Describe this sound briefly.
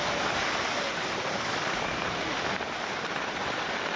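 Steady hissing rush of skis sliding over packed snow.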